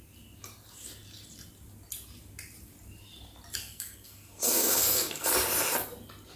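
A person slurping rice noodles off chopsticks, two loud slurps about four and a half seconds in, after a few faint clicks.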